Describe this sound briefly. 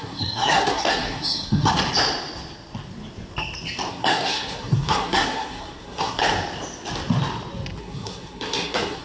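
A squash rally: the ball struck by rackets and thudding against the walls, with short rubber-sole squeaks and footsteps on the wooden court floor, echoing in the enclosed court.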